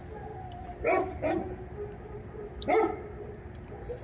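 Neighbourhood dogs barking to one another: two barks close together about a second in, then one more about three seconds in.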